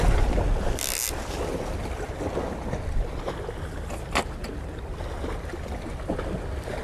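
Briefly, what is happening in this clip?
Wind buffeting the microphone.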